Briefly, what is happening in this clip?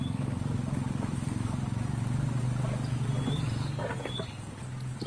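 Small engine of the soil-drilling equipment running steadily with a low, even hum.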